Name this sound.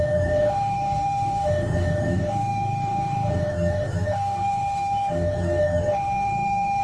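crossing alarm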